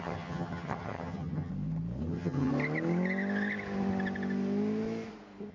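Opel Ascona 400's four-cylinder engine running, then revving up about two seconds in and holding at higher revs before fading out near the end.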